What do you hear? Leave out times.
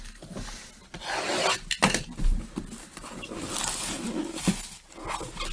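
Hands rubbing and tearing plastic shrink-wrap off a cardboard trading-card box: irregular rustling and scraping in bursts, with a few sharp clicks.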